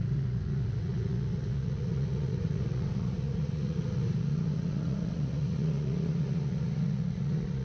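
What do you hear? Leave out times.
Polaris RZR XP 1000 side-by-side's twin-cylinder engine running under way.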